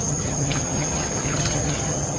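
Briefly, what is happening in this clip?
Insects chirping: a steady high-pitched buzz.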